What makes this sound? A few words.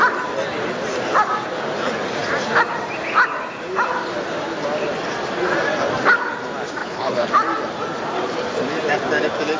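dog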